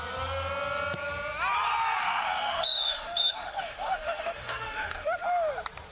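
A group of footballers shouting and cheering in celebration, starting with long drawn-out yells and turning into many short excited shouts. About three seconds in, a whistle gives two short blasts.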